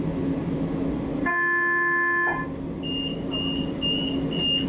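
A stopped tram hums steadily. About one and a half seconds in, a horn sounds once for about a second. It is followed by a run of high, short beeps about two and a half a second, typical of a tram's door-closing warning before it pulls away.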